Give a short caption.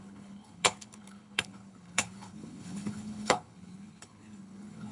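Hatchet blade chopping into a rosewood block, sharp strikes of steel into wood.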